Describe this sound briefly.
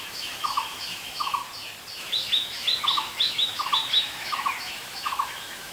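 Birds calling.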